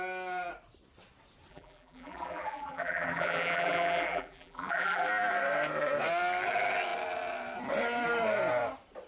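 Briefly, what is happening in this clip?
Sheep bleating.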